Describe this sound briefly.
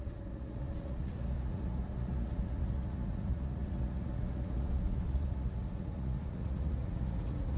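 Bus running along a road, heard from inside the cabin: a low engine and road rumble that slowly grows louder.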